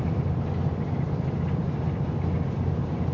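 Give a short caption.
A boat engine running at a steady low drone, with no change in speed or pitch.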